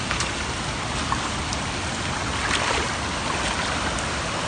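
Steady rushing of a creek in flood, swollen over its banks after heavy thunderstorm rain and running fast, with a few faint ticks.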